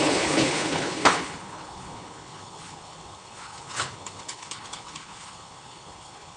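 Gas wok burner running with a steady roar, shut off with a sharp click about a second in. A few faint light taps follow.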